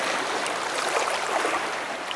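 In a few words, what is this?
shallow water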